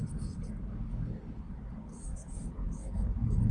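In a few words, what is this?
pencil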